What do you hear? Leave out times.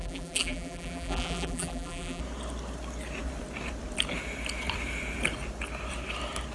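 Close-up eating sounds: chewing, with a metal fork scraping and tapping against a takeout food container.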